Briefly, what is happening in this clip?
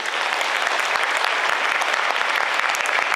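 A large audience, mostly children, applauding.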